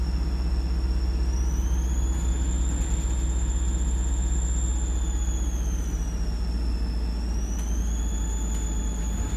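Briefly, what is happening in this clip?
Volvo B7RLE bus's turbocharger whistling over the low drone of its diesel engine, heard from inside the passenger saloon.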